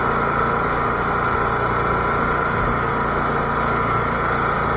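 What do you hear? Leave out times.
Cub Cadet garden tractor engine running steadily at an even speed.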